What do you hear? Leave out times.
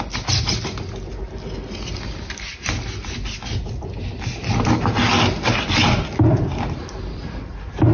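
Long carving knife sawing back and forth through a smoked pork rack's crust and meat, rasping against the wooden cutting board.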